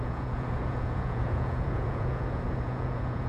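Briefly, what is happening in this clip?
Wind rushing over an onboard camera on a fixed-wing RC drone in flight, with the steady hum of its electric motor and propeller underneath.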